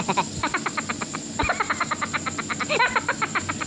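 A frog calling: two runs of rapid pulsed croaks at about ten a second, a short run and then a longer one after a brief pause.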